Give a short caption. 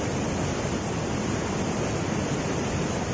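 Waterfall.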